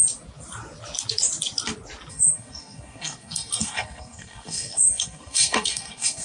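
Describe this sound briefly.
Scattered small clicks and taps of a small chrome Desert Eagle model pistol being handled and turned over in the hands.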